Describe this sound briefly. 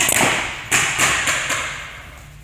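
Paintball markers firing in quick strings of shots.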